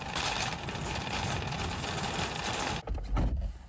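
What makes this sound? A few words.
shopping cart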